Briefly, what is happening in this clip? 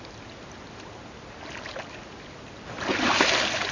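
Water splashing in shallow lake water.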